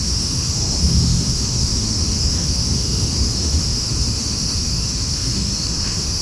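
Steady outdoor night ambience: a constant, even high hiss with a low rumble underneath.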